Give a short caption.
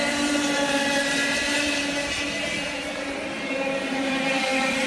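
Several 100cc two-stroke racing kart engines lapping the circuit, their notes rising and falling as they accelerate, lift off and pass, often overlapping.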